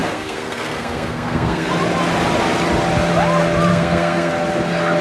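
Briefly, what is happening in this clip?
Motorboat engine running at a steady pitch while towing a banana boat, over wind and surf noise.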